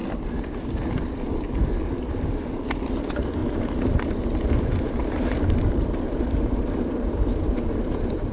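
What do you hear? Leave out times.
Mountain bike rolling over a rough gravel and dirt track: a steady rumble of the tyres on the stones, with scattered sharp clicks and rattles from the bike.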